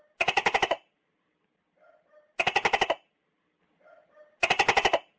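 Tokay gecko calling: three loud, harsh rattling calls about two seconds apart, each made of rapid pulses and lasting about half a second, with a faint softer sound just before each.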